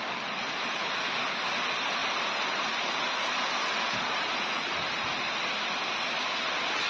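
A storm of heavy rain and strong wind: a steady, dense rushing hiss that cuts in abruptly at the start.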